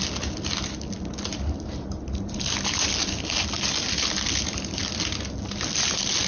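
Polyethylene Suzuran raffia tape crinkling and crackling as it is worked into single crochet stitches with a crochet hook. It dips quieter briefly about one and a half seconds in.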